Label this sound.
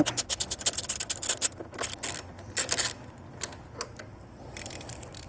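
ratchet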